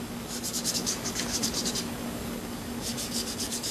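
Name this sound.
marker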